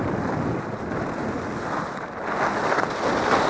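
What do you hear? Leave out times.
Wind rushing over the microphone of a helmet camera on a downhill skier, mixed with skis scraping and carving on groomed snow.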